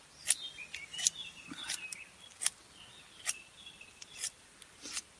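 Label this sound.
knife whittling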